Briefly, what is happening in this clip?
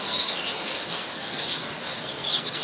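Small birds chirping and twittering continuously in quick high chirps.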